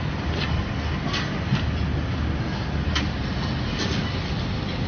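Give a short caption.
Work on steel column formwork and scaffolding.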